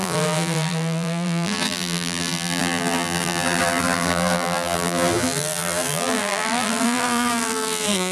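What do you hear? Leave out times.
Turbocharged four-cylinder rally cars, among them a Ford Fiesta and a Mitsubishi Lancer Evolution, passing at speed on wet tarmac in several separate passes. Engine pitch climbs and drops again and again as the drivers rev through the gears and brake.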